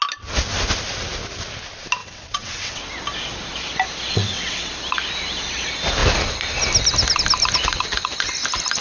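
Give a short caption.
Tissue paper rustling and crinkling in several short bursts, over croaking calls and a steady high-pitched tone.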